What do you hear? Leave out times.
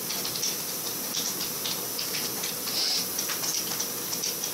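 Computer keyboard typing: faint, irregular keystrokes.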